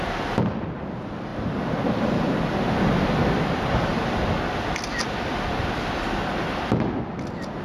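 Aerial firework shells bursting with two sharp bangs, one about half a second in and another about six seconds later, over a steady rushing background noise.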